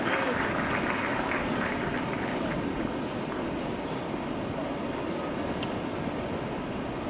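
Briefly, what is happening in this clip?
Steady background ambience with a low murmur of distant voices, and no distinct sound event.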